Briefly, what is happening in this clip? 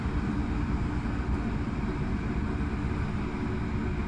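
Steady running noise of an S-Bahn train hauled by a class 143 electric locomotive with X-Wagen coaches: a continuous low rumble of the train rolling on the track.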